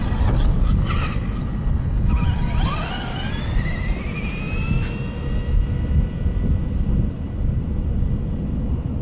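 Traxxas Rustler RC truck's brushed electric motor and drivetrain whining up in pitch as it accelerates on a full-throttle speed pass. The whine levels off, then cuts off suddenly about four and a half seconds in, over a steady low rumble.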